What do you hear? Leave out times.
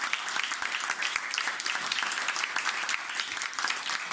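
The last chord of a harp ensemble rings out and fades.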